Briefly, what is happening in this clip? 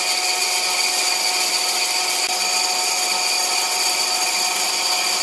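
Band saw running steadily as small wooden pieces are pushed through its blade, a constant whine with hiss from the cut.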